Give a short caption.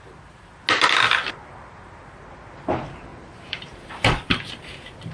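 Scattered light metal clinks and knocks as a Dellorto DHLA twin-choke carburettor body and its small parts are handled and turned over on a workbench.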